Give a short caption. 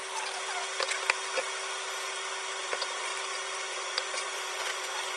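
Grated coconut being squeezed by hands in plastic gloves in a steel bowl to press out coconut milk: irregular wet squelching and glove rustling with small clicks.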